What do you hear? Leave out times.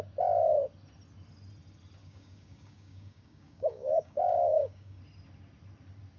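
Spotted dove (tekukur) cooing.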